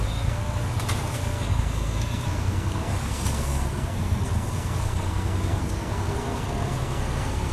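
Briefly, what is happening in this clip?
Diesel bus engine and drivetrain heard from inside the upper deck of a double-decker, running continuously with its note rising and falling as the bus slows and pulls away through roundabouts.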